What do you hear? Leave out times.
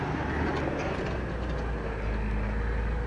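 Jeep Wrangler's engine working under throttle as it crawls up and over a rocky trail ledge, the engine note rising and easing as the driver feeds in throttle.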